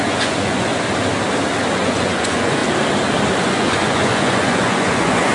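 Rushing water of a rocky stream tumbling over small cascades: a steady, even rush.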